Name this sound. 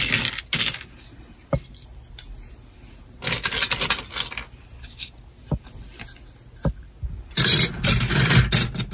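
LEGO pieces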